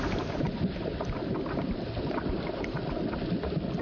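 Red wine poured into a wine glass, splashing and sloshing: a loud, steady rushing with a fizzing crackle through it, swelling at the start.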